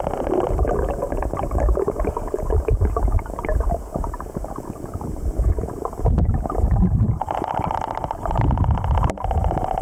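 Stream current heard through an underwater camera among waterweeds: muffled rumbling and gurgling. It turns steadier about two-thirds of the way in, with one sharp click about nine seconds in.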